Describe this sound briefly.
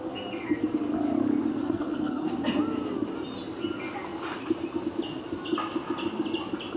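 Rural outdoor ambience: birds chirping in short calls and quick gliding notes, over a steady high-pitched insect drone and a lower, pulsing buzz.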